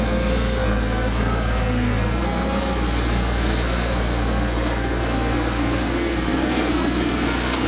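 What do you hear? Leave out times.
Cat 312C hydraulic excavator's diesel engine running under load, with a wavering hydraulic whine as the boom and bucket dig and swing.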